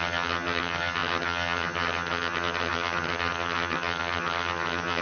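An engine idling steadily, with an uneven low knocking beat underneath.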